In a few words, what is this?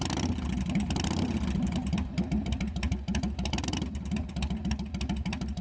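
motorcycle engine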